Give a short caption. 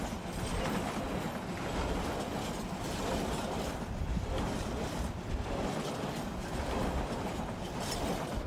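Irish Rail 071 class diesel locomotive, with its EMD V12 two-stroke engine, approaching and passing.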